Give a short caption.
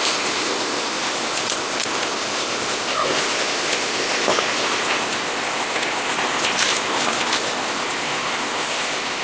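Steady rushing of a nearby waterfall, with a handful of sharp cracks and clatters as dry branches are gathered and snapped for firewood.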